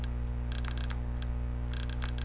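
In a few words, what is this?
button click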